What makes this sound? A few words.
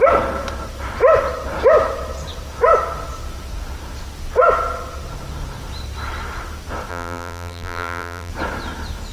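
dog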